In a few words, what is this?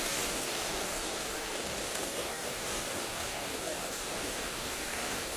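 sea waves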